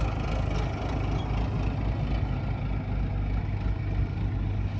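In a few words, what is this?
tractor engine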